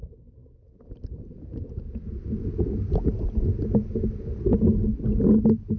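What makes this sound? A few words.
canoe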